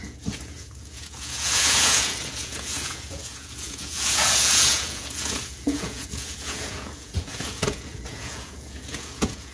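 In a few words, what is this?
sponge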